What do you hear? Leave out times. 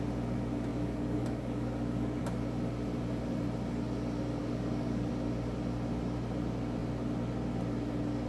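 Portable dehumidifier running with a steady hum.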